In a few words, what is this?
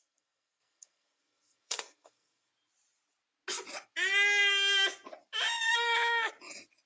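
child crying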